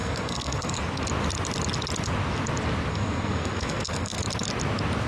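Hair cracking: a lock of hair twisted between the fingers and pulled at the scalp, giving short clusters of crisp, faint crackling clicks three times. In this technique each crackle is taken as a 'sol' (trapped sun heat) being drawn out of the head.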